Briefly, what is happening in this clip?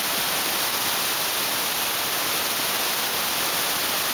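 Steady rushing of the Potomac River's whitewater rapids at Great Falls, running high.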